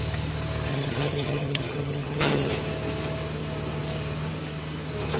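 JCB backhoe loader's diesel engine running steadily, with one sharp knock about halfway through.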